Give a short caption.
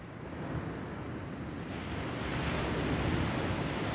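Small waves washing onto the shore, with wind buffeting the microphone.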